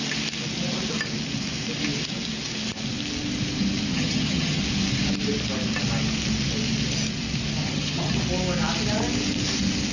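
Pork belly sizzling on a hot griddle plate, a steady hiss of spitting fat, with a few light clicks of metal scissors and tongs against the meat and plate.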